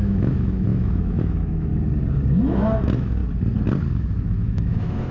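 Vehicle engines running in slow traffic, a steady low drone, with one engine revving up so its pitch climbs steeply about two seconds in. A few short clicks sound over it.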